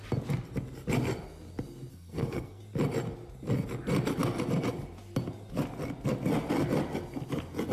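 Metal putty knife scraping at the raised edges of drywall around a hole to knock them down flat, in repeated short strokes. The strokes are spaced out at first and come quicker and closer together from about two and a half seconds in.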